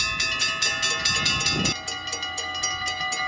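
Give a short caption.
Dutch level-crossing mechanical bells ringing with rapid, continuous strokes. A series of different crossings' bells, each ringing at its own pitch, is cut together.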